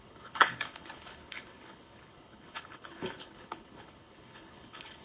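Scattered small clicks and rustles of hands handling plastic plug connectors and wires on a radio-controlled truck's chassis, the loudest clicks about half a second in.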